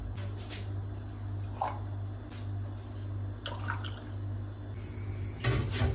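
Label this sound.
pouring liquid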